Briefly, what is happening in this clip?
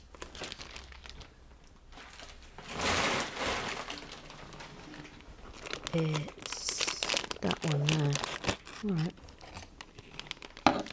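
Clear plastic LEGO parts bag crinkling as it is handled and transparent orange pieces are picked out of it, with a few sharp clicks of plastic pieces.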